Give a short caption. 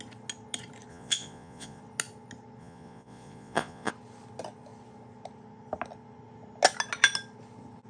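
Scattered clinks and taps of a metal spoon and dishes against glass bowls.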